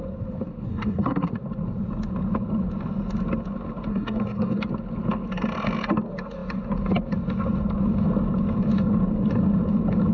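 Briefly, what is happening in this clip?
Mountain bike rolling fast on a dirt and gravel track: a steady tyre hum with many small clicks and rattles from stones and the bike, and wind on the microphone.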